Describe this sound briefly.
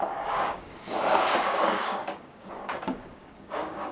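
Handling noise from an M-Audio AV40 studio monitor being slid and turned on a tabletop.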